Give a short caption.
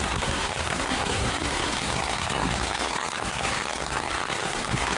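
Steady rain falling on pavement, with irregular low thuds underneath.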